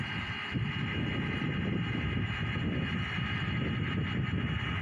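Truck-mounted borewell drilling rig running with a loud, steady low rumble. A steady high whine comes in over it just after the start.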